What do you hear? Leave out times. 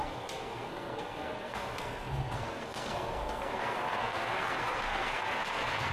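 Badminton match sound in an indoor arena.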